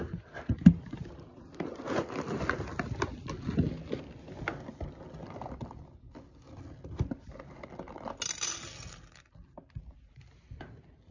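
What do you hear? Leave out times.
Clinks and rattles of pet bowls and food being handled as pets are fed.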